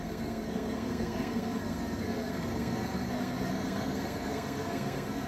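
Four-engined Lancaster bomber's piston engines running at takeoff power as it rolls down the runway and lifts off, a steady drone from a film soundtrack heard through theatre speakers.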